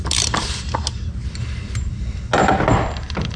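A ratchet with a 36 mm socket clicking in short strokes as it turns the plastic oil filter housing cap loose on a 6.0 Powerstroke diesel, then two loud knocks about two and a half seconds in.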